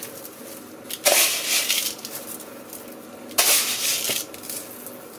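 Coarse salt poured and scattered by hand over raw duck pieces in a stainless steel tray, salting them down for curing. It comes as two louder pours, each under a second, about one and three and a half seconds in, with softer sprinkling between.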